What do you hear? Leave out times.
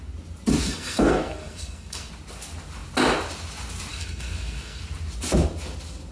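Wooden blocks and a steel pry bar knocking and clunking as a cast iron radiator on a wooden furniture dolly is levered up and blocked. About five sharp knocks.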